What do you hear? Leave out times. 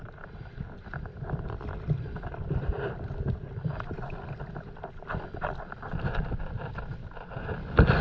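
A stand-up paddleboard on choppy sea: water splashing from paddle strokes and lapping against the board, with wind buffeting the microphone.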